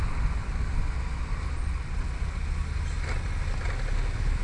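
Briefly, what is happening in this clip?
Heavy wind buffeting on the microphone and road noise from riding along a road.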